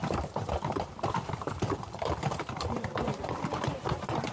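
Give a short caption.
Hooves of a string of pack mules clip-clopping on a rocky dirt trail at close range, the strikes coming irregularly and overlapping as the animals walk past one after another.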